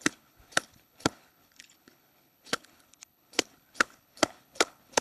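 Heavy Kampo knife, the civilian version of the Russian 6Kh9 bayonet, chopping into a piece of wood on a stump like a hatchet. Ten sharp chops: three in the first second and a half, a short pause, then seven quicker ones, about two or three a second.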